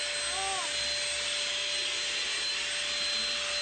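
Handheld vacuum cleaner with a hose attachment running steadily: an even rush of air with a constant motor whine.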